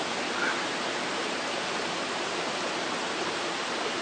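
Steady rush of flowing water, an even hiss with no distinct splashes.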